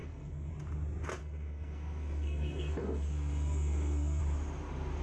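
A motor engine running with a steady low rumble, getting a little louder after the middle. A sharp click a little over a second in and a knock at about three seconds sit over it.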